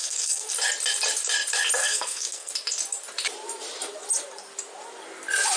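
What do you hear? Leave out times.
Hot oil in a frying pan sizzling loudly as leaves and spices are dropped in.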